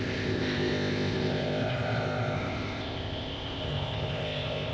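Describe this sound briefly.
Neuson 6003 excavator's diesel engine running steadily.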